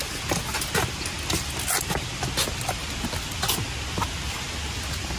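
Irregular light footsteps crunching on a dirt and leaf-litter track, as scattered sharp clicks that thin out after about four seconds, over faint steady outdoor hiss.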